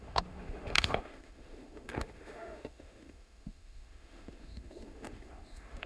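Underwater sound picked up by a chest-mounted camera on a freedive: a steady low rumble of water and housing noise, broken by a few sharp clicks and knocks, the loudest about a second in. A faint series of short high beeps comes in the second half.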